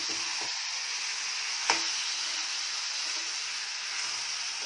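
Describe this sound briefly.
Chicken pieces sizzling in hot oil with an onion-tomato masala in a kadai while being stirred, a steady frying hiss that eases slightly over time.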